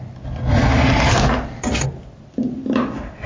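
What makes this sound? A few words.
rotary cutter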